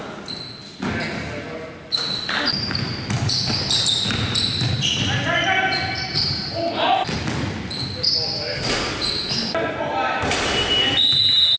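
Game sound of indoor basketball: the ball bouncing on the court and players' voices and shouts, with the echo of a large gymnasium.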